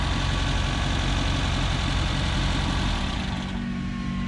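Dune buggy engine running steadily, then dropping to a quieter, steadier idle about three and a half seconds in.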